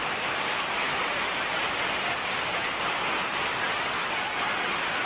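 Waterfall pouring off a high rock cliff into a pool: a loud, steady rush of falling water that does not change.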